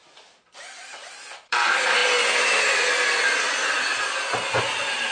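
Corded circular saw's universal motor switched on with a sudden loud whine, its pitch sinking slowly as it runs for about four seconds before it stops near the end. A softer whir comes first, about half a second in.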